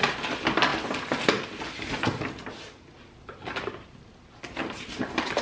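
A paper grocery bag rustling and crinkling, with groceries knocking and being shuffled around inside it as someone rummages through it. The handling goes quiet for a moment past the middle, then starts up again.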